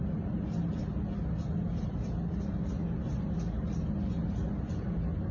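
Hand trigger spray bottle spritzing a tyre: about a dozen short, sharp hissing squirts in quick succession, roughly three a second, starting about half a second in and stopping near the end. A steady low rumble of background noise runs underneath.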